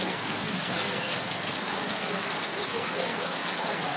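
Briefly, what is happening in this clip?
Heavy rain falling on a concrete yard and running off a roof edge: a steady hiss dotted with the patter of drops.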